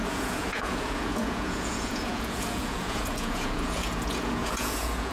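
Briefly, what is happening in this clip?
A wooden spoon stirring a thick, creamy sauce in an enamelled pot, with a handful of sharp knocks of the spoon against the pot.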